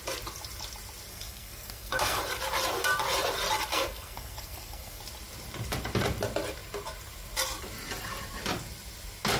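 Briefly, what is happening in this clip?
Onions sizzling in hot oil in an aluminium pot while a metal slotted spoon stirs and knocks against the pot.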